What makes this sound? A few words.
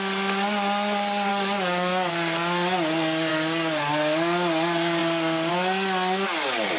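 chainsaw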